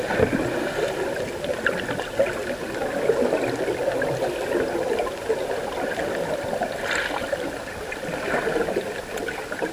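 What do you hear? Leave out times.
Muffled water noise picked up by a camera underwater: a fluctuating rush and gurgle, with a few brief splashy bursts.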